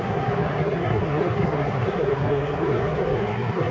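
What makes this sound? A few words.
room hum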